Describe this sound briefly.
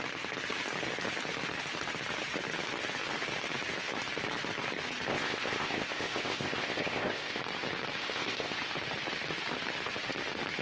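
Heavy rain falling steadily onto flooded ground, puddles and trees: a dense, even patter of drops.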